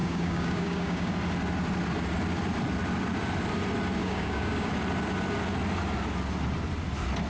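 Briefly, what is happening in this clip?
Heavy diesel earthmoving machinery running steadily with a deep engine rumble.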